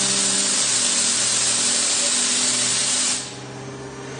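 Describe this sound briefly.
Die casting machine at work.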